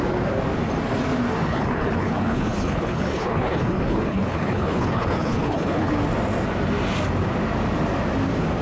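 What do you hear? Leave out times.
Steady low rumbling ambient noise of a busy indoor market hall full of shoppers.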